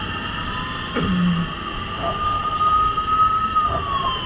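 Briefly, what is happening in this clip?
Ambulance siren wailing, its pitch sweeping slowly down and back up in long cycles, over steady traffic noise.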